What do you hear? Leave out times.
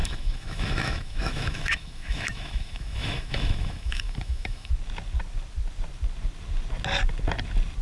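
Wind rumbling on the microphone, with irregular clicks, scrapes and knocks as the camera is handled and moved over a gravel lake shore.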